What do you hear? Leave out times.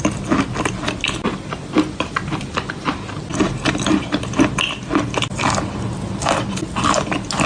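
A person biting and chewing crumbly grey chalk close to the microphone.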